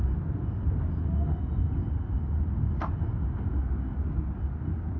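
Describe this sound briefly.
Siemens Combino double-ended tram approaching along the rails: a steady low rumble.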